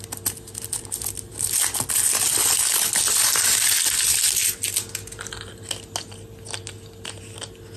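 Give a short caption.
Hands handling wrapped candy: a run of quick taps on the lollipop and egg cases, scattered clicks, and short bursts of wrapper crinkling.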